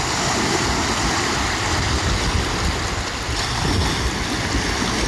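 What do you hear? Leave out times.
Small lake waves breaking and washing over a shallow shoreline.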